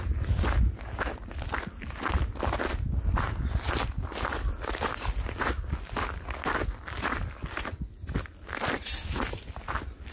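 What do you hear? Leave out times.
A walker's footsteps crunching on a loose gravel trail at a steady pace, with a low rumble beneath the steps.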